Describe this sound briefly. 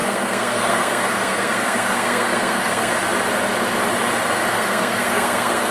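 Open headstock gear train of a 1956 Pratt & Whitney 12C lathe running steadily: meshing gears with a steady whine under an even mechanical whir, the drive clutch only feathered, partly engaged, so the oiled gears aren't flinging oil.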